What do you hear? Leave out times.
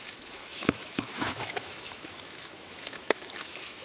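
Hands handling a leather pouch and dry tinder and sticks at a fire lay: irregular rustling with scattered small crackles and clicks.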